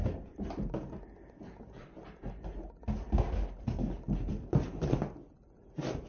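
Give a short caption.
A galgo scrambling about on a leather sofa.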